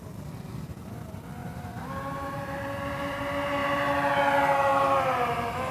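Small electric motor and propeller of a foam glider converted to radio control, whining in flight. It grows louder as the plane passes close by, and its pitch drops near the end as it moves away.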